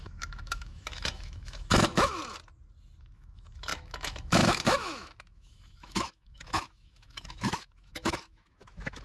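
Impact wrench running in two short bursts on a truck's wheel lug nuts, its pitch falling as it winds down after each burst. A few short sharp clicks and knocks from the nuts and tools follow.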